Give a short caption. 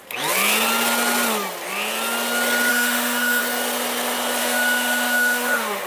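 Branco BSA 800C 2000 W electric leaf blower running in blower mode: a loud, steady motor whine over rushing air.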